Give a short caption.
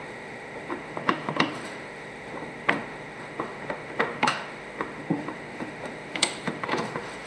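Irregular metal clicks and clinks as steel gears and shaft parts are worked by hand into a Doall bandsaw's gear transmission case, with a steady hum underneath.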